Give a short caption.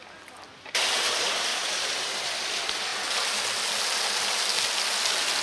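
Water pouring over a concrete spillway wall into a basin below.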